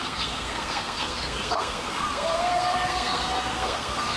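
Small birds chirping faintly in the background, with a short sharp sound a little under two seconds in, followed by a faint, level, drawn-out call lasting about a second and a half.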